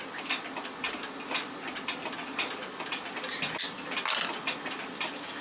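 A pendulum clock ticking steadily about twice a second, with two sharp clicks about three and a half seconds in, the second louder, as the clock dial's last screw is worked out and the dial is handled.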